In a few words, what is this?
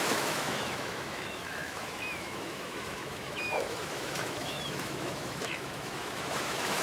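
ocean waves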